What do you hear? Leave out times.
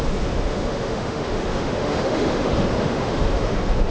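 Rough surf breaking and churning, with wind buffeting the microphone; the noise swells and eases with the waves.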